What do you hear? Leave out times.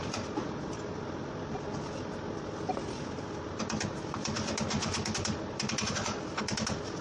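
Rapid runs of light hammer taps on a metal seal-installer driver, driving a new differential oil seal into its bore.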